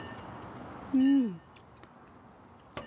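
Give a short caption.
Insects chirping steadily in the background.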